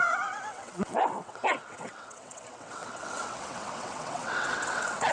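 Belgian Malinois giving a brief wavering, high-pitched whine near the start, followed by a few sharp knocks and a rising rustling hiss, with one loud sharp knock near the end.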